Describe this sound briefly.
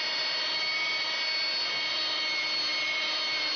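Power drill boring a pilot hole, running in bursts.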